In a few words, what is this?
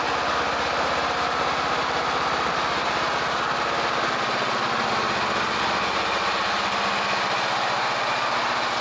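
motorcycle engine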